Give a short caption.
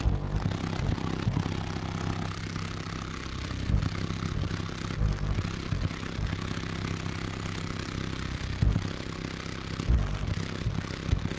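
A wall of four Genius Audio G9 subwoofers playing a bass-heavy track at very high volume. The bass overloads the microphone, so it comes through as a steady distorted buzz with low pitched tones under it.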